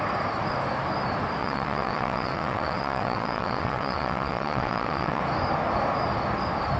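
Steady outdoor background hiss from a hilltop, with faint insects chirping high-pitched in an even rhythm, about three chirps a second.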